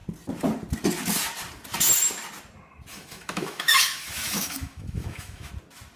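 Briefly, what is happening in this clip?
Polystyrene foam packing being pulled out of a cardboard box: foam scraping and rubbing against cardboard in irregular bursts.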